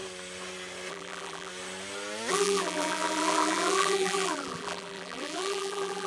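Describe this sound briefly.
Custom RC airboat's motor and air propeller running, its pitch rising and falling again and again as the throttle is worked.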